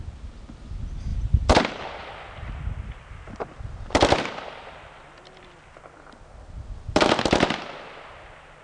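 Three rifle shots fired from the prone position on an outdoor range, a few seconds apart, each followed by a fading echo. The third is two or more cracks in quick succession.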